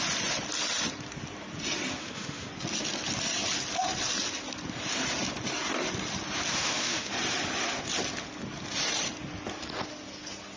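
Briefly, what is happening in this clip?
Packing being pulled from a fan's cardboard box: polystyrene foam blocks scraping and knocking against the cardboard, with plastic wrap rustling. There are irregular sharp knocks between stretches of rustling.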